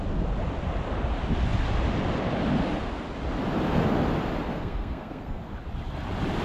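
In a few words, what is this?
waves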